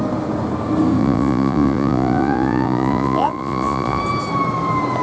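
Fire engine siren wailing, its pitch rising slowly and then slowly falling, with a brief quick upward sweep about three and a half seconds in. A heavy low rumble runs under it for the first three and a half seconds, then drops away.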